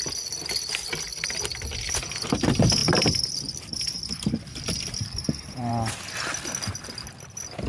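Knocks and rattles of fishing gear being handled on a boat, the loudest a cluster of thumps about two and a half seconds in. Behind them runs a steady high-pitched insect trill.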